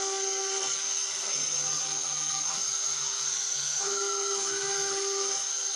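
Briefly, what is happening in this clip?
Homemade CNC router engraving plexiglass with a tile drill bit.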